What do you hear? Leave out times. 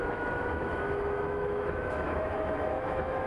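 Seibu 9000 series electric commuter train under way.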